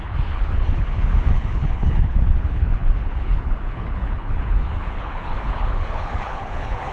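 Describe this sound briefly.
Airbus A220-300's Pratt & Whitney PW1500G geared turbofans on final approach: a steady jet whine and rush that fades in and grows louder.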